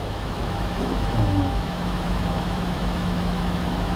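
Steady background hum and hiss of room noise through the lecture microphone, with a faint low steady tone coming in about halfway.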